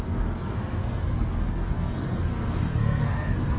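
City street traffic noise: a steady rumble of cars, with a vehicle engine hum growing louder near the end.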